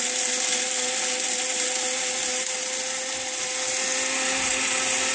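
The built-in coffee grinder of a Black & Decker Mill & Brew CM5000B coffee maker running steadily on its 4-cup setting, grinding whole coffee beans. It makes an even motor whine with a gritty hiss over it.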